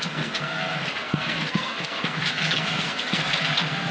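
A Mitsubishi Lancer Evolution X rally car's turbocharged four-cylinder engine running at a steady pitch, heard from inside the cabin over tyre and gravel noise, with a few short knocks.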